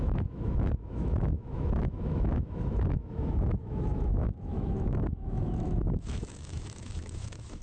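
Aircraft engine heard through heavy wind on the microphone, pulsing about twice a second over a steady tone that slowly drops in pitch. A burst of hiss starts near the end, then the sound cuts off abruptly.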